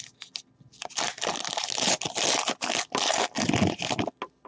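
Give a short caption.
Trading-card pack wrappers being torn open and crinkled by hand, in three spells of crackling with quiet pauses between.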